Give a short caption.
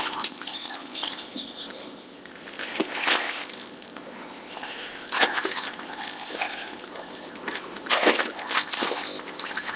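River water splashing and sloshing in irregular spurts.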